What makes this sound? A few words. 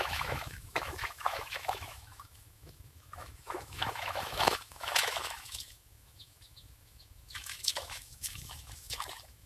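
water sloshing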